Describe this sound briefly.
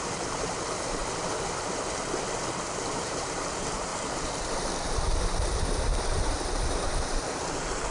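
Stream water running steadily.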